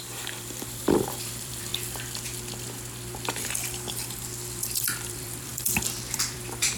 Sound effects > Human sounds and actions
crack open soda can and take a sip.
drink, satisfaction, soda, taste, thirst